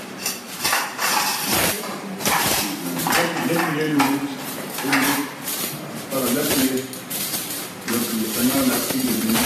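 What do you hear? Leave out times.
Cutlery and dishes clinking: a metal serving spoon scooping food from a large metal platter and knocking against plates, many short clinks throughout, with people talking in the background.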